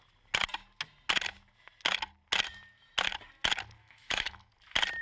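Spikes Tactical Brown Recluse integrally suppressed 9mm carbine fired in a quick string of single shots, about a dozen, roughly one every half second. Its suppressor has been wetted with water, which makes the shots quieter.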